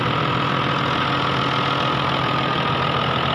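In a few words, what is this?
car engine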